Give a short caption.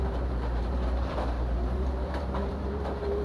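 Heavy earth-moving machine's diesel engine running steadily, with a wavering whine over the low hum.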